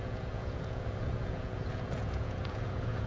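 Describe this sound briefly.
Viair 400P portable 12-volt air compressor running steadily while inflating a tire, a constant motor hum.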